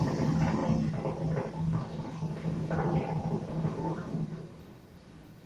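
Hookah water base bubbling continuously through a long first draw on the hose, stopping a little before four and a half seconds in.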